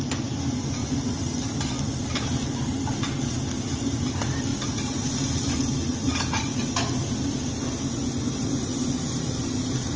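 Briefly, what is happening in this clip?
Minced garlic, beef fat and chopped onion sizzling on a hot steel teppanyaki griddle.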